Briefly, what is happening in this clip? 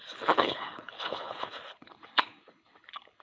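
Close-up eating sounds: a green bean bitten and chewed.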